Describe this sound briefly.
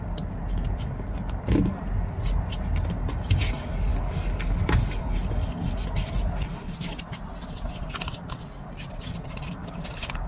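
Origami paper being folded and creased by hand: irregular crinkles, rustles and short scrapes of the paper, scattered unevenly through the whole stretch.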